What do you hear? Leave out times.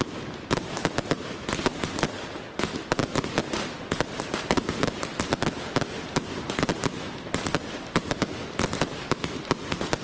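Aerial fireworks display.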